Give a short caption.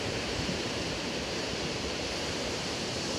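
Ocean surf breaking and washing up a sandy beach: a steady rush of waves that swells and eases slowly.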